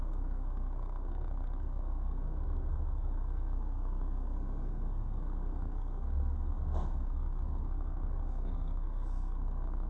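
Car engine idling while stopped, a steady low rumble heard from inside the cabin through a dashcam microphone, with one faint click about six and a half seconds in.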